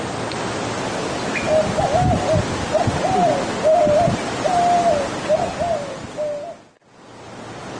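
A bird calling a run of about nine short, low, steady-pitched notes, with a few low thumps among them; the sound fades out near the end.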